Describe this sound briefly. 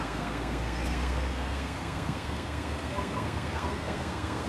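Outdoor background noise with indistinct distant voices and a steady traffic-like hum.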